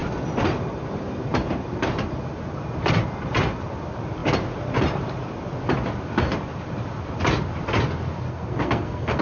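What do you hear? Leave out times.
Narrow-gauge railroad cars rolling slowly past, their wheels clicking over the rail joints, often in quick pairs as each truck's two axles cross.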